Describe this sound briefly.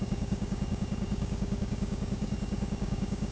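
Film projector running, its mechanism clattering in a fast, even rhythm with a steady hum underneath.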